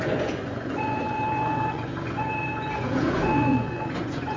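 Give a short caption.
Hyundai HDF20-5S diesel forklift engine running and revving up and down as it manoeuvres.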